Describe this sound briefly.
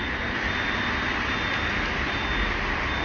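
Road traffic.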